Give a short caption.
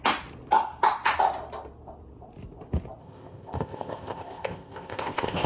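Plastic cereal-bag liners crinkling and cereal boxes rustling as they are handled, in several spells. A cluster of sharp clicks and rattles of dry cereal pieces falls in between.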